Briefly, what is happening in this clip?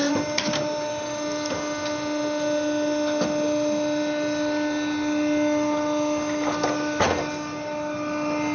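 Electric motor and hydraulic pump of a homemade log splitter running with a steady hum, with a couple of brief knocks.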